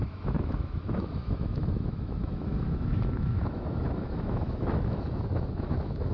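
Wind buffeting the microphone on a BMW R1150RT motorcycle riding in rain. Its boxer-twin engine runs underneath, with tyres hissing on the wet road and scattered small ticks.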